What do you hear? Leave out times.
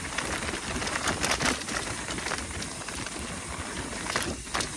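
Mountain bike riding fast down a dirt singletrack.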